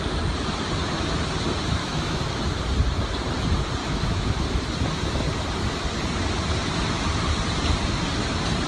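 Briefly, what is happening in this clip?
Hurricane-force wind and driving rain rushing steadily, with heavy wind buffeting on the microphone.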